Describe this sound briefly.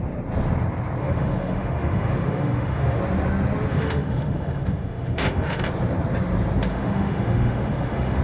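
Inside a Volvo B7R coach under way.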